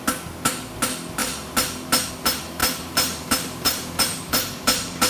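Hand hammer striking a red-hot steel horseshoe on an anvil face in steady blows, about three a second, each with a short metallic ring. The farrier is shaping the heated shoe.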